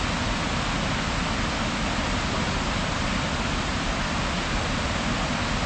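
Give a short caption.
Waterfall rushing in a steady, unbroken roar of falling water.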